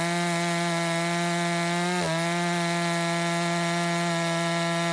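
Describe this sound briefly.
Ported Echo 2511T two-stroke top-handle chainsaw cutting through a log at full throttle with a steady high engine note.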